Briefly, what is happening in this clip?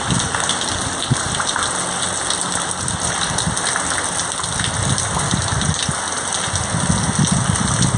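Heavy rain pouring steadily, a dense patter of drops.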